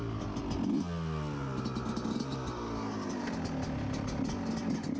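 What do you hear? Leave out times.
Yamaha YZ125 two-stroke single-cylinder dirt bike engine.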